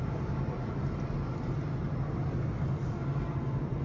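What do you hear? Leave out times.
HO scale model train running along the layout track: a steady low rumble with an even hum.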